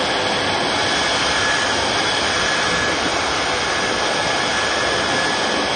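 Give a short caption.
Hand-held hair dryer running steadily on wet hair: an even rush of blown air with a thin high whine from its fan motor on top.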